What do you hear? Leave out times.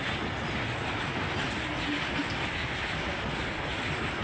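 A long freight train of covered goods wagons rolling past close by: a steady, unbroken noise of steel wheels running on the rails.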